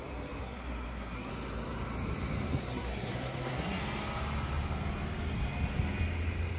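A large motor vehicle's engine running close by, a low steady hum over traffic noise. It grows a little louder, then cuts off suddenly near the end.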